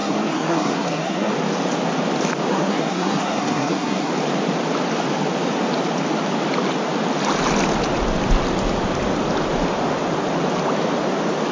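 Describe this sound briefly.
Steady rushing of a fast-flowing creek's current.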